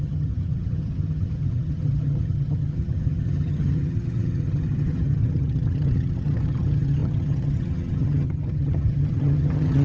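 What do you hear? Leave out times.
Harley-Davidson Fat Boy's air-cooled V-twin engine running steadily under way.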